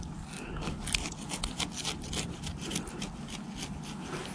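Serrated fillet knife cutting into a crappie along the spine: faint, quick, irregular clicks and scrapes as the blade works against the bones.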